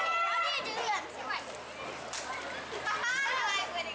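Young girls' voices shouting and calling out across a sports field, with a held high call early on and a loud, wavering shout about three and a half seconds in.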